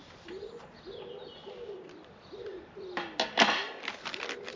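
A pigeon cooing over and over, a low soft coo about twice a second, with small birds chirping faintly. About two and a half seconds in comes a short burst of rubbing and clatter, the loudest sound.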